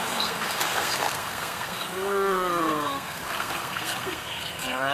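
A young child's high voice giving two long, drawn-out calls: the first about two seconds in, sliding slowly down in pitch for about a second, the second starting near the end. Under them runs a steady hiss of gentle surf, with faint high bird chirps in between.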